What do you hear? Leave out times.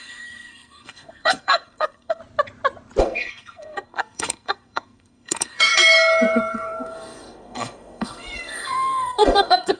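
A house cat's meow-like cries mixed with a baby's squeals and laughter, with scattered sharp knocks.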